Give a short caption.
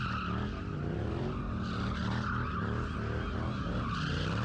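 Motorcycle tyre squealing as the rear wheel spins against the pavement, with the engine revving up and down underneath.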